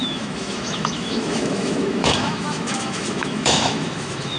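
Wooden-handled shovel being driven into lawn soil, two sharp strikes about a second and a half apart.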